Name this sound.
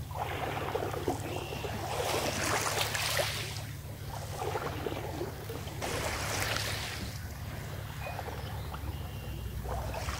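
lake waves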